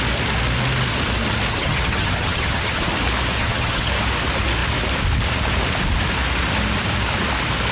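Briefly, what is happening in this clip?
Water from a man-made rock-wall waterfall splashing steadily down the stones into a pool.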